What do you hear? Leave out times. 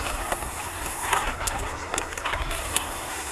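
Mountain bike riding on a dirt trail: steady wind rumble on the camera's microphone, with tyre noise and scattered clicks and rattles from the bike.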